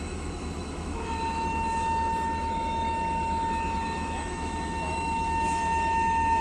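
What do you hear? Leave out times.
Diesel-hauled express train running.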